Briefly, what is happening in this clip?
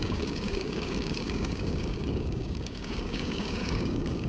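Drift trike rolling fast downhill on wet asphalt: a steady rush of wind on the microphone mixed with the rumble of its wheels on the road.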